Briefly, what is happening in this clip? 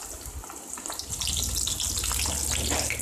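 Potato sticks deep-frying in hot oil in a steel kadai.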